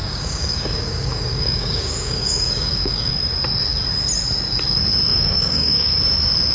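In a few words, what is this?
insects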